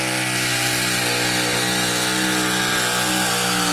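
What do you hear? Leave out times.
Super stock two-wheel-drive pulling truck, a red Ford Ranger, running at full throttle under load while dragging the weight sled.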